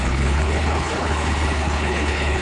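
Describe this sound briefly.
Komatsu FG25T forklift's engine running steadily, its pitch dropping and climbing back several times as it is throttled down and up.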